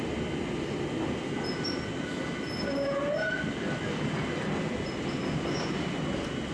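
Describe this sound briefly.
Light-rail car running along the track, heard from inside the car.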